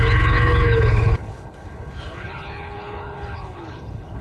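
Cows mooing: one drawn-out moo over a heavy low rumble that breaks off abruptly about a second in, then a second long moo that rises and falls in pitch.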